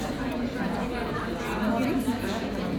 Charlottenburg, Berlin, Deutschland - wartenummer eins